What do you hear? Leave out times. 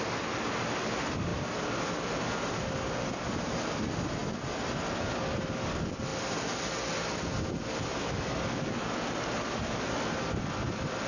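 Small quadcopter drone's propellers running as it hovers and flies close by: a steady whine under a heavy rush of rotor wash and wind on the microphone.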